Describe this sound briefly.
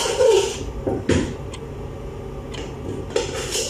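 Metal spoon scraping and clanking against metal cooking pots in a few short bursts.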